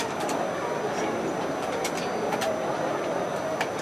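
Busy shop ambience: a steady low murmur with a few short, sharp high ticks or clinks scattered through it.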